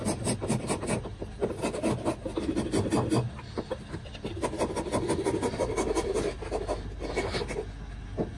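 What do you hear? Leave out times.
Steel hand file rasping over a small carved wooden figure in quick back-and-forth strokes. The strokes come in runs broken by short pauses.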